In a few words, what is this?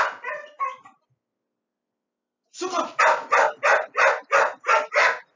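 dog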